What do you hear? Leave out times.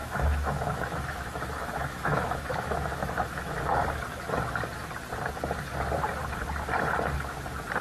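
Kayak paddle blades dipping and splashing in calm sea water, stroke after stroke, with water washing along the hull of a sit-on-top kayak.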